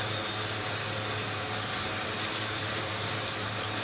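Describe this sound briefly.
Water spraying steadily from a handheld shower sprayer onto a wet dog's coat and splashing on a stainless steel grooming tub, with a steady low hum underneath.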